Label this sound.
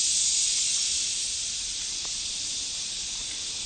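insects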